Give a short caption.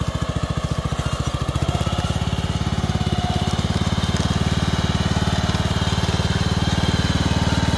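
Small engine of a tracked walk-behind cultivator running steadily as it pulls a plastic-mulch laying attachment along a potato row.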